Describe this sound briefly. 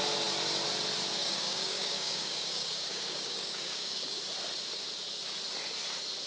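A steady, high, shrill insect chorus runs throughout.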